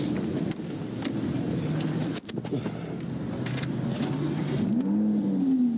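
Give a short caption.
Lamborghini Huracán's V10 engine running.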